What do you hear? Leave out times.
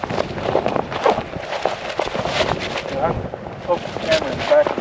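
Footsteps crunching on thin snow and brushing through dry sagebrush in a quick, uneven run of short impacts, with indistinct voices now and then.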